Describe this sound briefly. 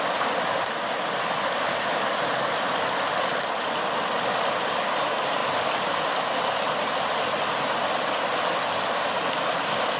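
Fast floodwater rushing and churning over the edge of a concrete slab, a loud, steady wash of white water with no let-up.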